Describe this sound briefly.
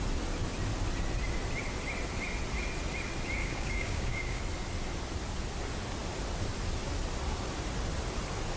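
Loud, steady wind noise on the microphone.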